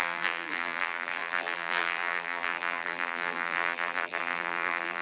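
Audience applauding, many hands clapping at once, breaking out suddenly and holding steady.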